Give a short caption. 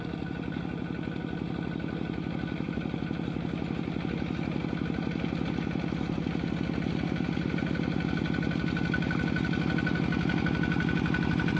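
Kubota RT120 single-cylinder diesel on a two-wheel walking tractor, running steadily under load as it drags a leveling board through paddy mud, with a fast, even firing beat.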